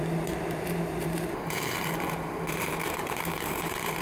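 TIG welding arc on brass and stainless steel, hissing and crackling, with a noisy surge a little under two seconds in and a run of sharp pops through the last second and a half, over a steady low hum.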